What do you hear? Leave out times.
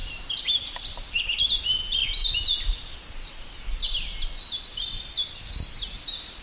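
Small songbirds chirping and twittering in quick, repeated notes.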